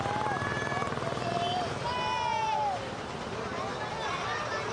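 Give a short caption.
Busy festival street din: vehicle engines, many overlapping voices and vehicle horns tooting.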